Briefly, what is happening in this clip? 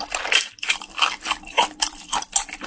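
Close-miked chewing of a mouthful of spicy braised seafood (haemul-jjim): a dense, irregular stream of wet crunches, clicks and smacks.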